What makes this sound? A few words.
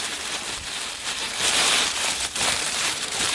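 plastic bag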